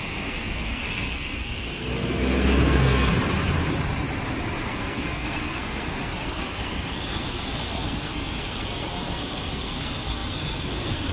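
City bus diesel engine running as the bus pulls away and turns out, a low rumble that swells for a couple of seconds near the start, over steady traffic noise.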